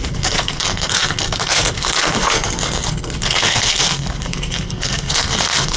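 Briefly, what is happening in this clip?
Foil wrappers of Panini Playoff Football card packs crinkling and tearing as the packs are ripped open and the cards pulled out.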